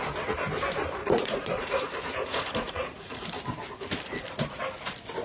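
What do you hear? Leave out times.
Clear plastic wrapping crinkling and rustling as it is pulled off a sword.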